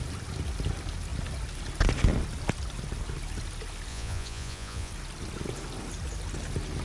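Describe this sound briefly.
Steady rush of running creek water.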